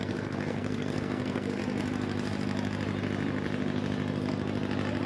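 Steady low mechanical hum of a running engine, holding one even pitch throughout, with faint voices murmuring in the background.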